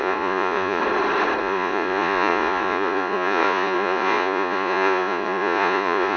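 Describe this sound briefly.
Small model boat's motor running steadily, with water rushing along the hull, picked up by a camera on board.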